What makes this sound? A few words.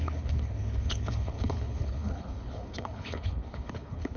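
tennis ball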